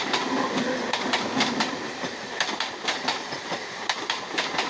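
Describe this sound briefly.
Electric suburban local train (EMU) running past close by, its wheels clattering with rapid, irregular clicks over the rail joints.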